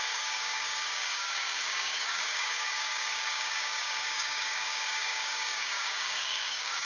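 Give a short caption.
Benchtop table saw running and cutting a wooden base piece, heard faint and thin.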